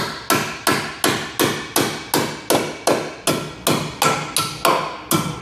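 A hammer lightly tapping the steel pinch weld on the front frame of a 2023 Chevrolet Equinox, about three even strikes a second, each with a short metallic ring. The flange is being knocked inward to give clearance for a tow bar base plate.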